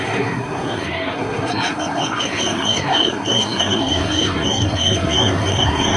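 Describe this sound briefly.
BNSF freight train approaching.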